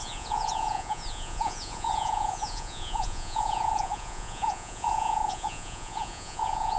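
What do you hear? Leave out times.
Bushveld ambience of birds and insects.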